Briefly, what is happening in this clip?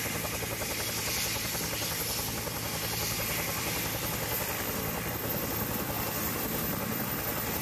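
UH-60 Black Hawk and UH-1 Huey military helicopters running on the ground before take-off, rotors turning with a steady rapid chop, with a high turbine whine that slowly rises in pitch.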